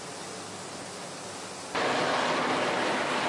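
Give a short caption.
F/A-18 Super Hornet jet engines on an aircraft carrier's flight deck.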